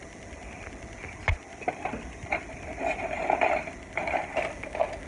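Handling noise from a phone being carried and moved around: one sharp knock about a second in, then scattered rustling and light knocks, with two more knocks near the end.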